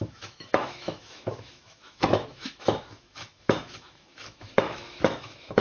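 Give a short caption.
Cornmeal dough being kneaded by hand in a glass bowl: an irregular series of soft slaps and squelches, some knocking against the glass.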